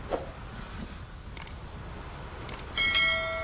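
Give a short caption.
Heavy rain with wind buffeting the microphone: a steady, loud rush and low rumble.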